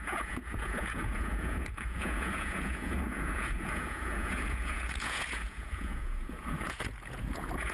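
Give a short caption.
Seawater splashing and sloshing around a surfboard as the surfer paddles with his arms, water slapping the camera on the board's nose, with a steady low rumble of wind on the microphone.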